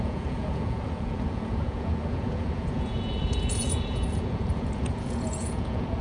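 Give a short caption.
Steady low rumble of outdoor street noise.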